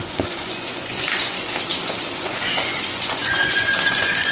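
Chicken pakoras deep-frying in hot oil in a steel wok: a steady sizzle full of small crackles, with a couple of sharper clicks in the first second or so.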